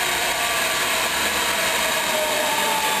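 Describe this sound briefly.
NYC subway train of Kawasaki R160B cars with Siemens traction motors arriving and braking: the motors' electric whine slowly falls in pitch over a steady hiss of wheel and track noise.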